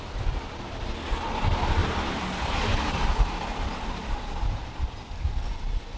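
Wind buffeting the microphone: a ragged, gusting low rumble, with a broad hiss that swells in the middle and fades away.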